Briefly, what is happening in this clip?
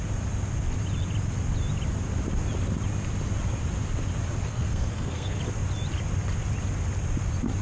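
Wind rumbling on the microphone in open country, under a steady high-pitched whine and a few faint chirps.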